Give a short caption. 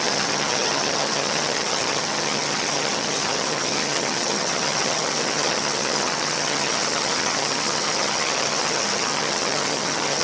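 Surf washing onto a sandy beach in a steady rush.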